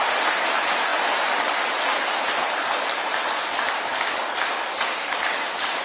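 Audience applause: many hands clapping steadily, easing off slightly near the end.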